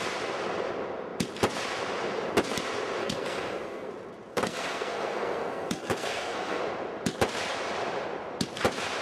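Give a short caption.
Consumer aerial fireworks firing in a steady sequence.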